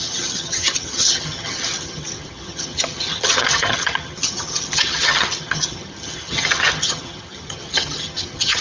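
Irregular rustling and handling of paper, with small clicks and knocks, coming in bursts a second or two apart and loudest about three and a half seconds in.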